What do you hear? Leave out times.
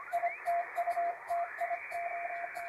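Morse code sent as a steady tone of about 700 Hz, keyed in quick dots and dashes, spelling out an English telegram text. Behind it runs a hiss of shortwave-style static with whistling sweeps that rises and falls, added to imitate fading radio reception.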